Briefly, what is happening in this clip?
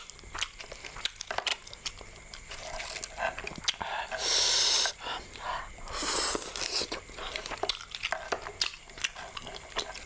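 Close-miked eating of river lobster and spicy noodles.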